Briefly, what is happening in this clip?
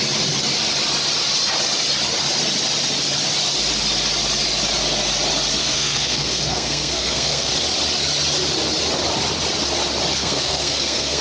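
High-pressure car-wash lance spraying water onto a car, a steady loud hiss with a low hum underneath; it is running at very high pressure.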